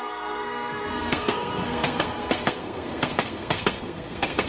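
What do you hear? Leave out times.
Birds chirping over a low hum, with a dozen light clicks as fruit is set down in a small wooden trolley.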